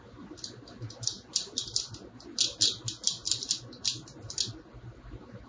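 A small metal tool clicking and scraping against a guitar preamp circuit board and its metal shield. It makes a quick, irregular run of small sharp clicks that starts about half a second in and stops about four and a half seconds in.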